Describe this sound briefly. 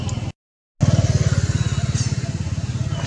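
A motor engine running with a steady low throb.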